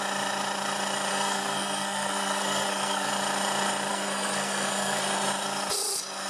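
Sanden car air-conditioning compressor running steadily, belt-driven by an electric motor on a variable-frequency drive, a constant hum with a stack of steady tones. A short hiss near the end.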